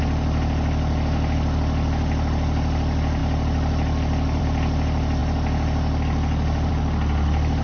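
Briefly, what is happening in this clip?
John Deere 1025R compact tractor's three-cylinder diesel engine idling steadily.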